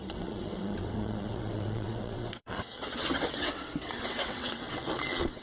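Handling noise from a walking, hand-held recording: rustling, clicks and footsteps, with a few heavier thumps near the end. Before an abrupt cut about two and a half seconds in, a steady low hum.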